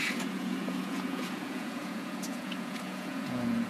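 A brief rustle right at the start, then a faint steady low hum with a few light ticks.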